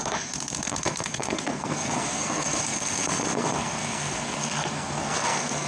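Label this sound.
paintball marker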